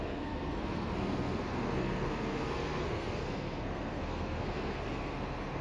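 Diesel engine of a 2021 New Flyer Xcelsior XD40 transit bus, a Cummins L9, pulling away and accelerating, with a faint rising whine about two to three seconds in. It echoes under a concrete deck.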